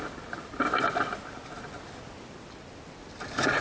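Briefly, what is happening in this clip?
Gray squirrels scampering and rummaging through dry leaf litter, making crackly rustles in four short bursts.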